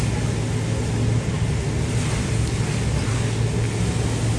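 Steady low engine rumble with an even hiss over it.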